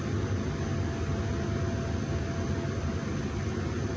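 Steady background hiss with a faint low hum and a thin steady tone: room noise, with no distinct event.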